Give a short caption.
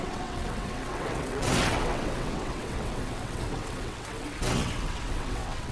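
Heavy rain pouring steadily, broken by about five sudden claps of thunder.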